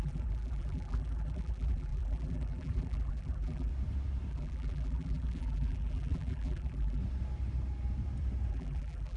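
Low, steady rumble of a vehicle driving slowly over a cobblestone road, cutting off abruptly near the end.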